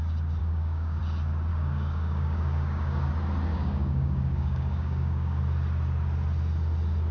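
Street traffic: a steady low hum with a passing car whose noise swells and fades in the middle.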